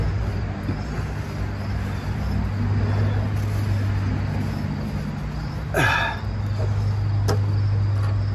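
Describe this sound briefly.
A few sharp clicks and clinks of engine parts being handled.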